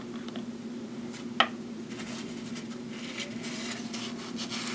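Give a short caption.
A glass ink bottle being opened and a vintage fountain pen being unscrewed by hand.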